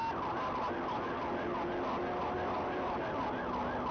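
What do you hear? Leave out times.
Police car siren on fast yelp.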